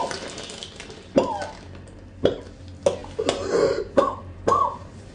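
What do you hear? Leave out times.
A person coughing hard again and again, with gasps and grunts between the coughs.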